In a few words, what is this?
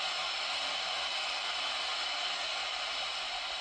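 static hiss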